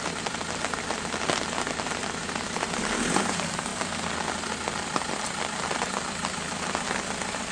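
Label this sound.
rain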